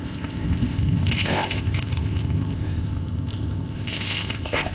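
Steady low rumble with water sloshing against the side of a small fishing boat, and two brief rushing swishes, about a second in and about four seconds in.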